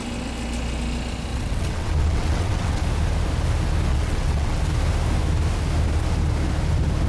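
Steady low rumble of a boat's engine running, with wind and water noise, growing louder about two seconds in.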